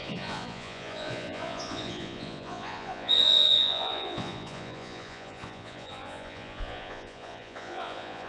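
A referee's whistle blown once, a single sharp, high blast about three seconds in, the loudest sound, stopping play in a basketball game. Around it a basketball bounces on the gym floor among crowd voices.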